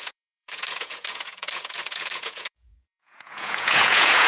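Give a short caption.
Felt-tip marker scratching across paper in several short strokes with brief pauses, drawing a logo.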